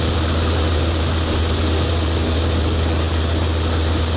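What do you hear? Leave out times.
Cessna 140A's piston engine and propeller running with a steady low drone, holding the same pitch and level throughout.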